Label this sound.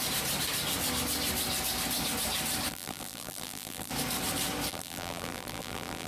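hand saw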